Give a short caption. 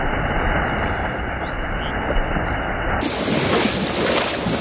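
Water splashing and churning as a person wades fast through shallow river water, legs throwing up spray.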